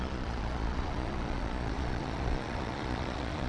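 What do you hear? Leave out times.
Street traffic.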